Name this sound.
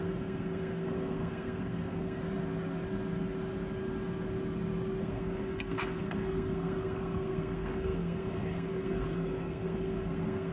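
machine hum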